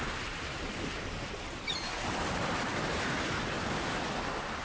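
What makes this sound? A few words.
waves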